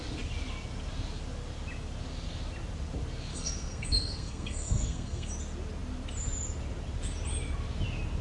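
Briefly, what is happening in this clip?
Songbirds chirping and singing.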